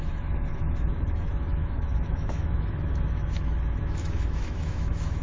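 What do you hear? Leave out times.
Coach bus engine and road noise heard from inside the cabin while driving: a steady low rumble, with a few brief clicks and rattles.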